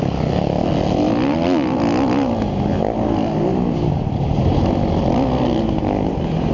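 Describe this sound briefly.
Motocross bike engine revving up and down again and again as it is ridden hard around a dirt track, heard close up from a camera mounted on the bike, with a few sharp clicks.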